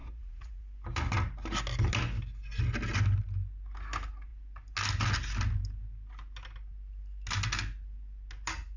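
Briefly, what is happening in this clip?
Hard plastic toy parts clattering and clicking in irregular bursts as pieces are handled and sorted, over a steady low hum.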